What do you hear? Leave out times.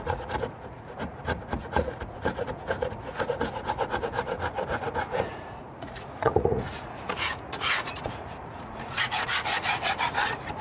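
Hand rasp filing a weathered wooden deck stair tread in rapid back-and-forth strokes, shaving down rough, raised spots in the wood.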